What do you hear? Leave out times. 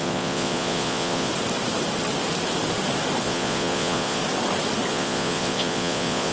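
Steady rush of flowing river water.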